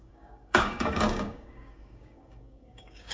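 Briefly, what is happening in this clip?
Metal clanks and knocks as a stainless-steel pressure cooker lid is handled and set down on the gas stove's metal grate.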